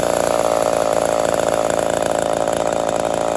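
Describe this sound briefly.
A ported Homelite Super XL-130 two-stroke chainsaw runs at full throttle in a cut, its pitch wavering under load.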